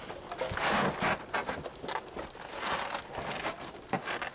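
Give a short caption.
Cardboard box and plastic packing rustling, crinkling and scraping as a packed stool part is dug out of the box, with many small knocks and crunches.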